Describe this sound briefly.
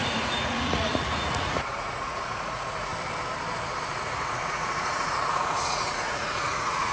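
Model trains running on a layout: wheels rolling along the track and a small motor whining in a tone that rises and falls.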